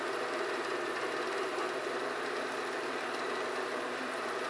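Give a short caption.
Drilling machine spindle running steadily with a 1/8-inch drill bit cutting through a metal gear shaft for a roll pin.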